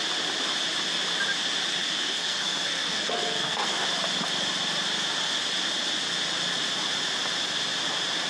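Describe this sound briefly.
Insects droning steadily in one high, even band over a constant hiss.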